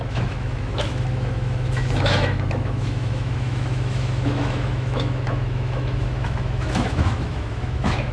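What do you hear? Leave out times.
Diesel engine of a scrapyard material-handler excavator running steadily while its orange-peel grapple is swung into place over a scrapped truck. Several sharp metal clanks and creaks break through the engine hum.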